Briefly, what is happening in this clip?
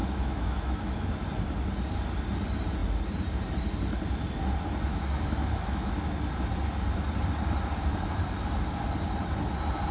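Kinkisharyo P3010 light rail vehicle running along the track, heard from the front of the car.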